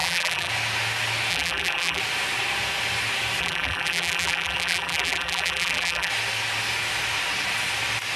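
A steady hissing noise with a low hum underneath. About eight seconds in, an audience starts applauding and someone whistles, the whistle sliding up, holding, then dropping.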